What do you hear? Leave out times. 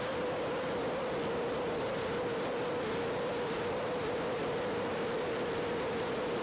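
Steady wind and road roar over a motorcycle-mounted camera at cruising speed. Beneath it, a BMW F800GS's parallel-twin engine hums at a constant, slightly wavering note.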